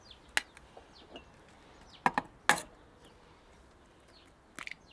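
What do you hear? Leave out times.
Eggs being cracked on the rim of a bowl: a few sharp knocks and cracks.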